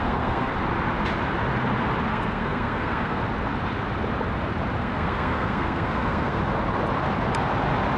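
Boeing 737-700 jet engines (CFM56-7B turbofans) at takeoff power during the takeoff roll and rotation: a steady, even rush of jet noise.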